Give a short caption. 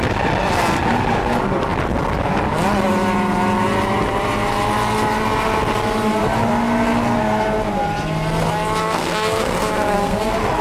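Inside the cabin of a 1992 Eunos Roadster fitted with a 1.6-litre B6ZE four-cylinder, the engine revs up and down repeatedly through a drift while the tyres squeal and skid.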